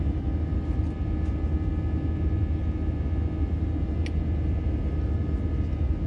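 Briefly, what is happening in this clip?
Airbus A320 jet engines and airflow heard from a window seat inside the cabin during the climb after takeoff: a steady low rumble with several steady whining tones above it.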